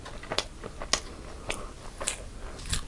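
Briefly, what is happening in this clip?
Close-up eating sounds of a person chewing mouthfuls of boiled egg curry and rice, with many small, irregular mouth clicks and smacks.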